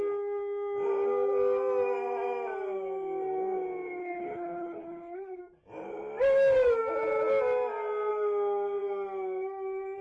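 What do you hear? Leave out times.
Two huskies howling together: long, drawn-out howls at two different pitches that overlap, slowly sliding in pitch.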